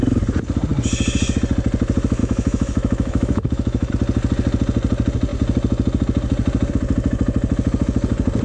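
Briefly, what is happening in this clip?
Dirt bike engine running at a low, steady idle.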